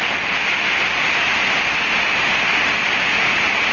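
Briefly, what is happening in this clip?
Heavy rain falling steadily on a metal roof, an even hiss at a constant level throughout.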